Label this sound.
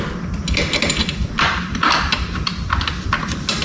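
bolts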